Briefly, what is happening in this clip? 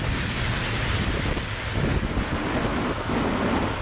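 Wind rushing over the microphone with the rumble of longboard wheels rolling fast on asphalt.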